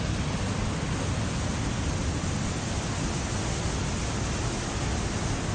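Waterfall and rapids on a river in full flow: a loud, steady, even rush of water.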